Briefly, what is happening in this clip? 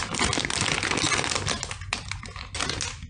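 Clear plastic bags around plastic model-kit sprues and a car body shell crinkling as hands lift and turn them.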